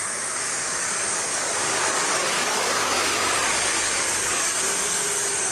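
A road vehicle passing close by: a smooth swell of tyre and engine noise that builds about two seconds in, peaks around three seconds and fades away, over a steady background hiss.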